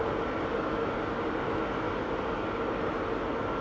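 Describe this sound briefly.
ЭП2К electric passenger locomotive running slowly toward the listener at the head of its train. Its traction motors and cooling blowers give a steady hum and whine over a low rumble.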